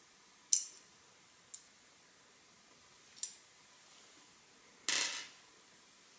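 Small hardware being handled: sharp clicks from an adjustable cockspur window handle, its plastic spacer wedges and small screws, three clicks with the first the loudest, then a brief scrape about five seconds in.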